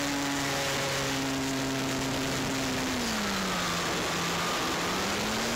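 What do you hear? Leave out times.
Scratch-built RC Cessna model's motor and propeller heard from the plane's own onboard camera, very loud and overloaded over a heavy hiss of wind rush.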